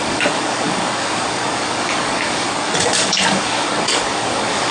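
A few faint, irregular clicks and taps as a glass measuring cup and a plastic bottle of vegetable oil are handled on a kitchen counter, with a small cluster of clicks about two and a half seconds in.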